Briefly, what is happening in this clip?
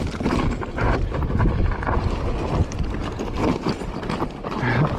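Mountain bike clattering and rattling over rough, rocky trail on a fast descent, with a constant rush of tyre noise and a stream of irregular knocks.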